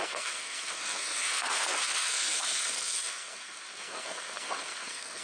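Ocean waves breaking on volcanic rock: a wave surges in with a rushing hiss that swells after about a second, is loudest in the middle and fades away, with small splashes of water among the rocks before and after.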